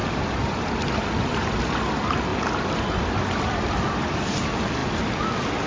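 Steady rush of a small creek's current, with a few faint bird chirps over it.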